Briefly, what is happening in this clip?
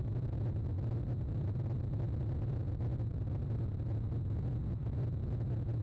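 Loud, steady low rumble of wind buffeting an outdoor webcam microphone, with no separate events.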